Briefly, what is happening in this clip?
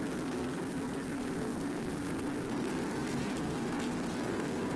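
Commercial gas wok burner on a high flame giving a loud, steady rush while food is stir-fried in the wok.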